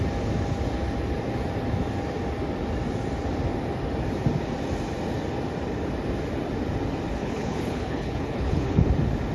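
Steady low rumble and hiss of airport ramp noise with a thin, steady whine running through it. A couple of dull low thumps come near the end.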